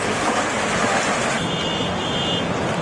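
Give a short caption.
Open-top jeep running as it drives over a snowfield, heard as a loud, steady noisy rumble.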